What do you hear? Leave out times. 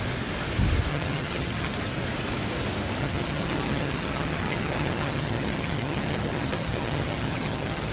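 Strong gusty wind and rain: a steady rushing noise.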